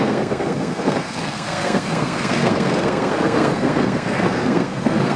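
Piper L-4 Grasshopper's small four-cylinder engine and propeller running steadily at low power as the plane taxis.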